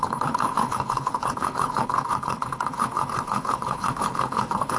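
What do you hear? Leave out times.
Homemade alcohol-fired Stirling engine running, its crank and piston making a rapid, even clatter that swells and eases slightly as the speed drifts.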